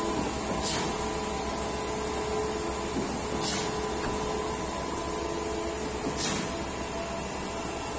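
Truck-mounted concrete boom pump running steadily while pumping concrete, with a short sharp burst about every three seconds, four times in all, as the pump's cylinders change stroke.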